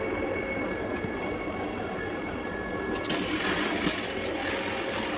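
Steady running noise of a moving Vande Bharat train heard inside its toilet cubicle. About three seconds in, the flush button is pressed and the toilet flush hisses for about a second, with a sharp click near its peak.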